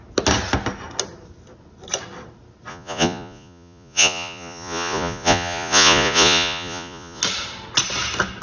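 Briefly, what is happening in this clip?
Metal rifle parts being handled and fitted together: an AR-pattern bolt carrier group slid into the upper receiver and the upper seated onto the lower receiver. It comes as irregular clicks, clacks and short metallic scrapes with brief pauses between them.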